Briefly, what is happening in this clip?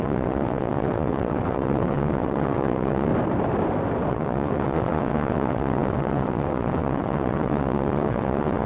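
Wind buffeting the microphone of a moving motorcycle, with the bike's engine running underneath.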